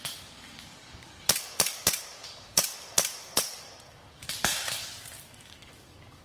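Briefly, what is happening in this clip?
Airsoft guns firing.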